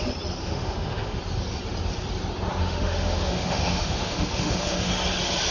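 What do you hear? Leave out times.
Diesel engine of heavy construction machinery running steadily with a low, even hum.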